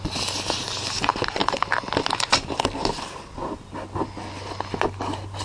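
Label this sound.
tape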